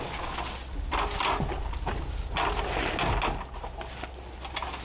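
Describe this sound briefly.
Irregular knocks, bumps and short scraping rustles of someone climbing a ladder and moving about on a cabin roof, handling sheet material.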